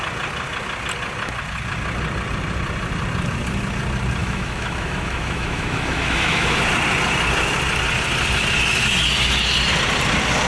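Engine and road noise heard from inside a moving vehicle: a steady low drone, with a hiss of wind and tyres that grows louder about five and a half seconds in.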